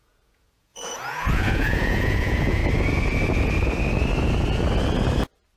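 Electric ducted fan spooling up on a model jet: a whine that rises steadily in pitch over several seconds over a loud rush of air, then cuts off suddenly near the end.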